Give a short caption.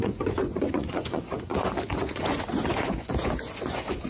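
Pygmy goats moving about, with an irregular light pattering and clicking.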